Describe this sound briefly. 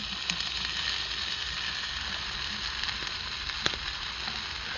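Food sizzling in a hot frying pan: after a few light handling clicks.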